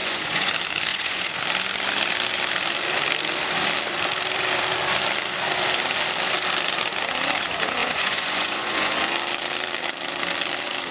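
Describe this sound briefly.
Several demolition derby pickup trucks' engines revving hard at once, their pitch rising and falling over one another in a continuous din as the trucks push and ram in the pit.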